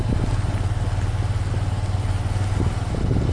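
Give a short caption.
Motorcycle engine running as the bike rides along a rough dirt lane.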